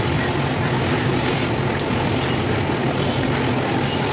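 A steady low hum under faint background noise.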